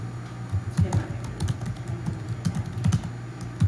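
Someone typing on a computer keyboard, a quick irregular run of key clicks, over a steady low hum.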